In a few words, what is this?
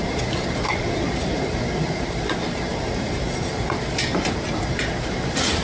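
tableware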